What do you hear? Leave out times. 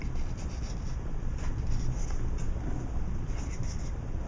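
Marker pen scratching on the rim of a small brass clock wheel, a run of faint, quick, irregular strokes.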